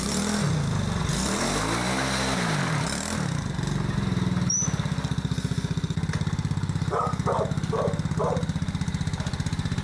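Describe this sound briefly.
A 110 cc ATV's single-cylinder four-stroke engine runs as the quad is ridden. It revs up and drops back several times.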